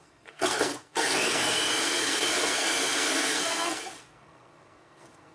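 Electric food processor grinding oven-dried celery into powder. A short pulse comes about half a second in, then a run of about three seconds whose motor whine rises and levels off before it winds down.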